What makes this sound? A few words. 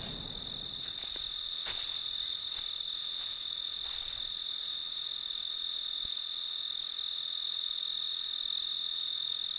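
insect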